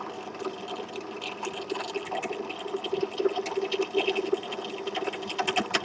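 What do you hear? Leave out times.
Pedestal drill running, with a boring tool lowered into the cast-iron exhaust port of a Minarelli AM6 two-stroke cylinder.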